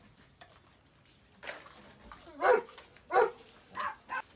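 A dog barking: a quiet start, then a run of short, loud barks about every half second from about one and a half seconds in.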